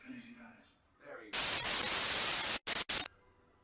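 TV-style static hiss used as a transition effect: a loud burst lasting just over a second that cuts off suddenly, then two short crackles of static.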